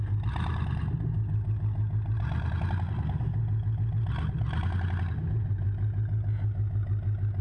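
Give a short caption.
Engine of a tracked pickup-truck conversion running with a steady low drone.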